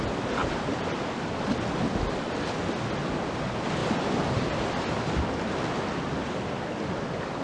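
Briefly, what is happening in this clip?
Rushing whitewater of a rocky river rapid heard from a kayak, a steady noisy hiss.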